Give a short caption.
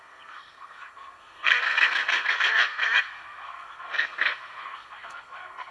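Macaws squawking in repeated bouts of rapid calls, with short pauses between bouts.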